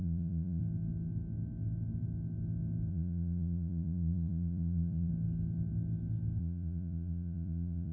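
Airbus A330's twin turbofan engines at take-off/climb power heard from inside the cabin: a steady drone with a strong low hum and a fainter high whine.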